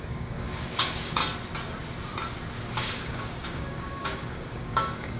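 A teppanyaki chef's metal spatulas clacking and scraping on a flat steel griddle: about seven sharp metallic clacks at irregular intervals, some ringing briefly, over a steady sizzle of food frying.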